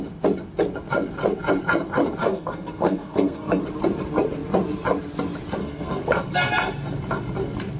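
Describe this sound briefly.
A wooden pestle pounding raw tamarind and green chilli paste in a stone mortar.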